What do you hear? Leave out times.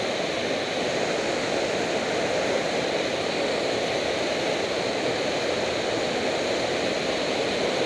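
Mountain torrent cascading over boulders close by: a steady, deafening rush of white water.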